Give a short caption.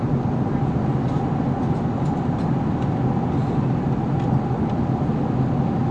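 Steady cabin noise of an Airbus A380 in flight: an even low rumble of airflow and engines, with a faint steady hum above it.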